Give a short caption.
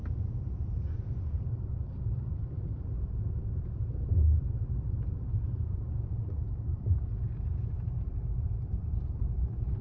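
Steady low rumble of a car's engine and tyres heard from inside the cabin while driving slowly.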